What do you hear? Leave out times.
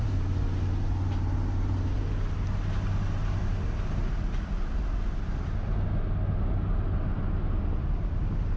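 A 6.5-litre turbo diesel V8 in a 1994 GMC pickup, running a new performance E-Prom tune, pulls hard under acceleration, heard from inside the cab. Its drone drops in pitch several times as the truck shifts up through the gears, over steady road noise.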